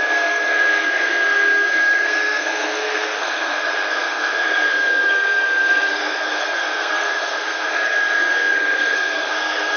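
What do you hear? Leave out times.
Corded electric drill in a homemade drill press running at speed and drilling holes through a plywood template into a wooden board.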